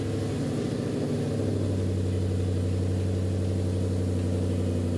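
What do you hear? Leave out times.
A Ford Mustang GT's 5.0-litre Coyote V8, fitted with a Boss 302R intake manifold and a JLT cold air intake, running at a steady high idle just after its first start-up following the intake swap.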